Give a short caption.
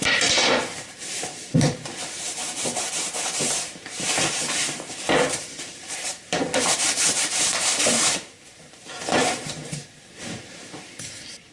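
Dry cloth rubbing over a dried, stretched muskrat pelt on a wooden stretcher board, wiping off beads of fat that came out in drying. It comes in spells of scratchy rubbing, with several sharp knocks as the wooden stretcher and slat are handled on the wooden workbench.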